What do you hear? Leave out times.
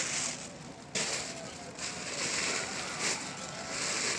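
Thin plastic carry bag rustling and crinkling on and off as it is shaken and kitchen scraps are tipped out of it into a compost box.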